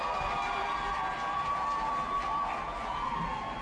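Women in the audience ululating (zaghareet): several long, held, trilling calls sounding together over applause, easing a little near the end.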